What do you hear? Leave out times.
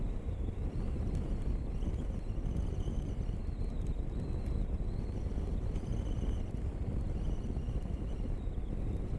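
Steady wind rush buffeting the camera microphone on a motorcycle at highway speed, with the Hero Xpulse 200 4V's single-cylinder engine running underneath.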